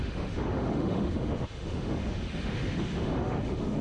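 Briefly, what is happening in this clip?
Loud, steady jet noise from Blue Angels F/A-18 Super Hornets.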